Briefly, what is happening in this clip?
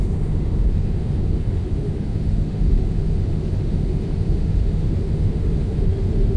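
Steady low rumble inside an airliner cabin while the plane is being de-iced on the ground.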